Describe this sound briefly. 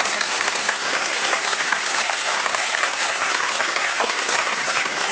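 A large audience applauding continuously in a hall, a long, steady ovation with voices mixed into the clapping.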